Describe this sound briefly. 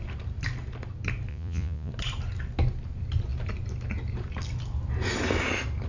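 Metal fork scraping and clicking against a plate while gathering the last of the spaghetti and sauce. There are many quick clinks, with a few longer, louder scrapes.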